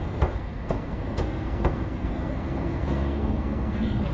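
Cleaver chopping roast duck on a thick round wooden chopping block: four sharp strikes about half a second apart, then a pause and one louder strike near the end, over a steady low rumble of background noise.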